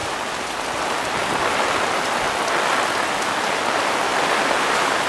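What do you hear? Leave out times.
Heavy downpour falling steadily, a loud even hiss of rain on the ground and roofs, with floodwater rushing along the street beneath it.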